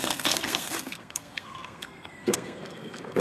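Slurping thin porridge from the rim of a ceramic bowl, a hissing sucking sound, followed by two sharp clicks of chopsticks knocking against the bowl.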